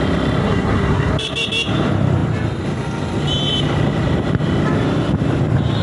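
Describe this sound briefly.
A motorcycle riding through city traffic.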